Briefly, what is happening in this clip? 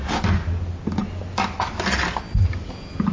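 Utility knife blade scraping along the painted wall at the bottom edge of a wall plate, scoring through the paint seal so the plate can come off without tearing the wall; a series of short scrapes.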